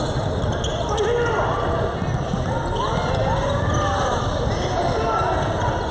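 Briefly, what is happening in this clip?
Basketball dribbled on a hardwood gym court, the bounces mixed with the continuous chatter and calls of players and spectators in a large gym.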